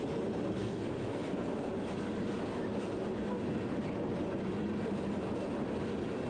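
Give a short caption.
Loaded coal hopper cars of a freight train rolling past.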